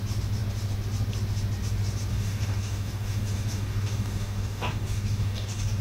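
Charcoal stick scratching on textured pastel paper in quick, short, faint strokes as the foreground is shaded, over a steady low hum.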